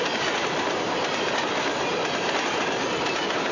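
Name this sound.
freight train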